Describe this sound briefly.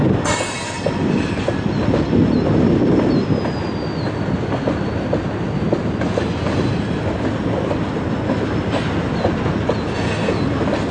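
Freight train cars (covered hoppers and tank cars) rolling steadily through a road crossing: a continuous rumble with wheels clacking over the crossing and rail joints.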